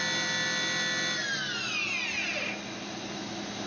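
Spindle of a Kitamura Mycenter 1 vertical machining center whining steadily at 8,000 RPM with no tool fitted. About a second in, the whine falls steadily in pitch as the spindle winds down, and the sound eases off near the end.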